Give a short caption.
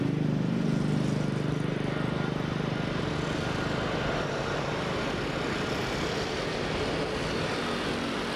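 Airbus A330-300's twin Rolls-Royce Trent 700 turbofans at take-off thrust.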